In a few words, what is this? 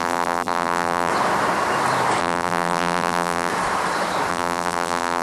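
bird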